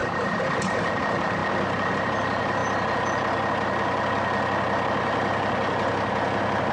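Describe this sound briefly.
A truck engine sound runs steadily throughout.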